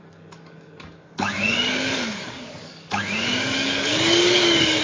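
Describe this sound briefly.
Electric hand mixer beating milk into cake batter in a glass bowl.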